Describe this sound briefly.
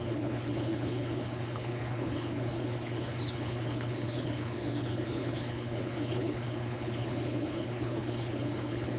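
Crickets trilling steadily in a high, even chorus, over a low steady hum.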